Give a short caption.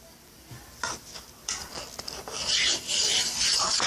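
Dry scraping and rubbing as a graham-cracker mixture is worked in a bowl.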